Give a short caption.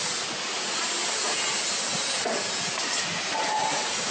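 Steady hiss with newborn puppies nursing.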